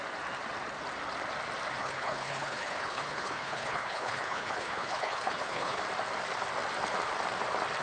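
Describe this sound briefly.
Exothermic heating agent in a self-heating pouch fizzing as it reacts with water.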